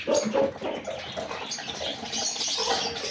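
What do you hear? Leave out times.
Chickens clucking in a wire cage: short, irregular calls among rustles and light knocks as the birds move about.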